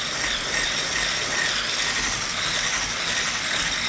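Electric hand mixer running at a steady whir with a faint high whine, its beaters whisking egg whites and sugar into a glossy meringue in a glass bowl.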